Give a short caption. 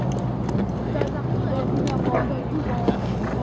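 Indistinct voices over a steady low hum.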